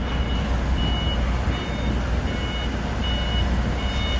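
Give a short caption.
Vehicle reversing alarms beeping over a steady low rumble.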